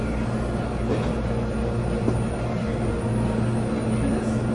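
Steady low machine hum from the restaurant's counter equipment, unchanging throughout.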